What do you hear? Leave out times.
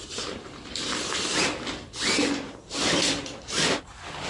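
Tent fabric rustling and crinkling as it is handled while a tent pole is fed in and its tip seated in a grommet. It comes in several short bursts.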